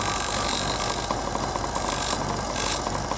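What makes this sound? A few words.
bench grinder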